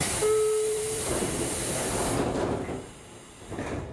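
JR Kyushu 811 series train's side doors closing: a sudden loud rush of air hiss with a short steady warning tone near the start, the hiss dying away, then a brief final burst as the doors shut.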